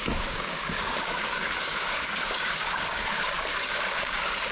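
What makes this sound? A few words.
stream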